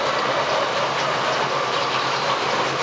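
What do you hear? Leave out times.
Moving walkway in a métro corridor running: a steady mechanical rumble with a low hum and light clicking.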